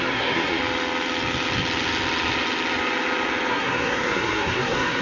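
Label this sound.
paramotor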